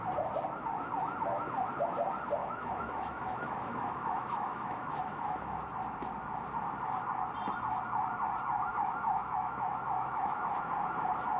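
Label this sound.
siren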